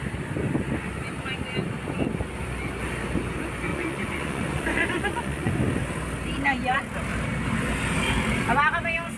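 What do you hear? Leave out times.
Steady engine and road noise of a moving vehicle, heard from inside its cabin.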